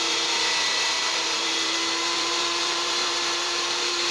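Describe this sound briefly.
Electric meat grinder's motor running steadily while it minces pitted apricots into pulp.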